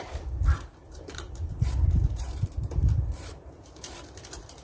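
Scattered faint clicks and knocks from hand tools and metal parts being handled at the front brake caliper, over an uneven low rumble of wind on the microphone.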